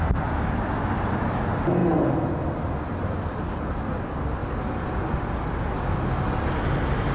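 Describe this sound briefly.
City street traffic: cars driving past with engines running, a steady wash of road noise.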